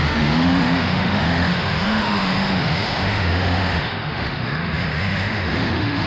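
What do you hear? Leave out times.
Motocross dirt bikes racing on a track, engines revving up and falling off over and over as they climb, jump and pass.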